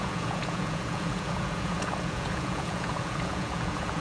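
Thick tomato-based callos stew bubbling as it simmers in a pot, a few faint pops over a steady low hum.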